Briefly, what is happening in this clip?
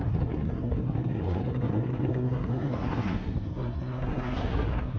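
A Checkmate 28 powerboat running at speed on twin Mercury 250 outboards: a steady low engine drone under heavy wind buffeting on the microphone and rushing water from the hull and wake.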